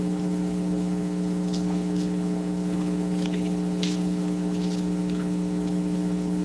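Steady electrical hum made of several even tones. A few faint, brief scratches of a colored pencil on paper sound over it.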